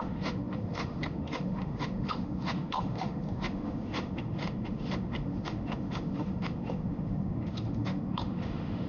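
Raw celery being chewed close to the microphone: a run of crisp, wet crunches, about three or four a second, thinning out over the last couple of seconds.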